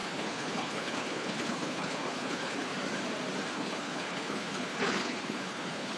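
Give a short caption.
Komori Lithrone L540 five-colour sheetfed offset press running: a steady mechanical din.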